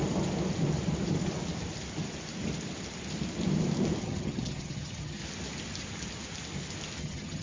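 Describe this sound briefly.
Steady rain falling, with thunder rumbling several times.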